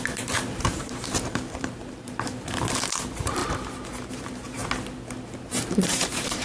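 Clear plastic shrink-wrap on a Blu-ray case crinkling and crackling as fingers pick at it to tear it open. The crackles come in irregular bursts, with denser clusters about two and a half seconds in and again near the end.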